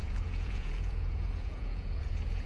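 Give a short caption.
Steady low rumble of a boat's engine, with wind and water noise on the microphone.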